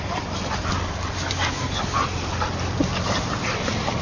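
An American Bulldog and a Lurcher play-fighting: panting and brief small dog vocalisations with short scuffling clicks, over a low steady hum.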